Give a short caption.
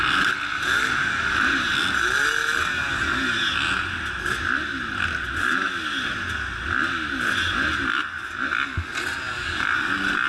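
A row of motocross bikes idling and revving together at the starting gate, throttles blipped up and down in overlapping rising and falling pitches. Among them is a KTM 350 SX-F four-stroke single.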